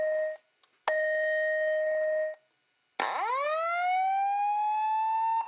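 Simplex 2902-9732 LifeAlarm speaker sounding the evacuation alert tones that come before the voice message. A steady tone ends about half a second in and a second steady tone of the same pitch lasts about a second and a half. After a short gap a whoop rises in pitch for about two and a half seconds and then cuts off.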